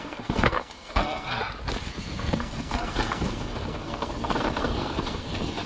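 Mountain bike rolling fast down a rocky dirt trail: the tyres crunch over loose stones, and the bike rattles and knocks as it hits rocks, with the hardest knocks about half a second in.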